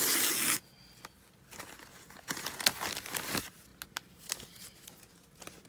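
A plastic courier envelope ripped open in one loud tear lasting under a second, followed by plastic and foil packaging crinkling and rustling as it is handled and a foil pouch is pulled out.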